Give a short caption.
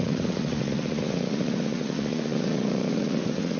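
DLE 30 single-cylinder two-stroke petrol engine of an RC model Corsair running at low throttle while the plane taxis on grass. Its loudness rises and falls slightly with small throttle changes.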